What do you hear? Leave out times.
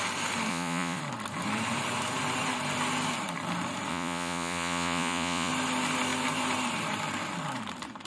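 Countertop blender running, its motor whirring as it purées a liquid smoothie with ice and leafy greens.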